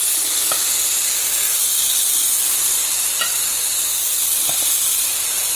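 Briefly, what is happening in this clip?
Marinated pork fillet medallions sizzling in hot oil in a frying pan: a steady hiss with a few faint ticks.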